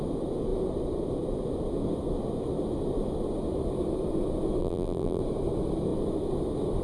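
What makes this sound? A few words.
waterfall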